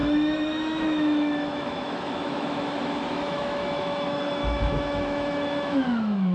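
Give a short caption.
Vacuum cleaner running with a loud, steady motor whine.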